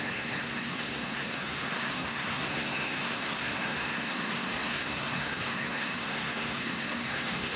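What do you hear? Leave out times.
Torrential downpour: a dense, steady hiss of heavy rain hitting the ground, with many fine drop ticks.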